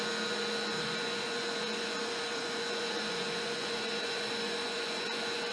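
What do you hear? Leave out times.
Trim router on a LowRider v3 CNC running at its lowest speed dial setting, cutting MDF with a single-flute upcut bit, with the dust-collection vacuum running on the hose. A steady whine with a higher whistle over it, and a lower hum that drops in and out as the machine moves.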